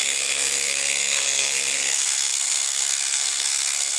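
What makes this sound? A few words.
hammer drill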